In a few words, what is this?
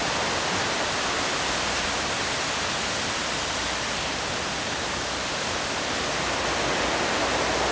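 heron chicks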